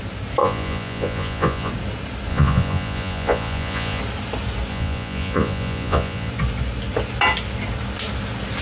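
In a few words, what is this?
frying food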